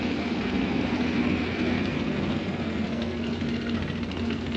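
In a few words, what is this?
car engine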